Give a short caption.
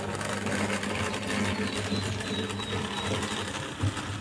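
Model railway trains running on the layout: a steady rumble of wheels on track and motor hum.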